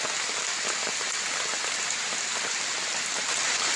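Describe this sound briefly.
Heavy rain falling steadily as an even hiss of drops.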